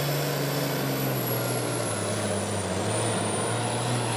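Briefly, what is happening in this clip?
Diesel pulling truck running at full throttle while dragging a weight sled down the pulling track.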